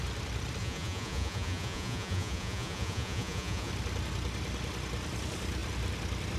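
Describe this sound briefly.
Ford 3000 tractor's three-cylinder engine running steadily under load as it pulls a plough through stubble.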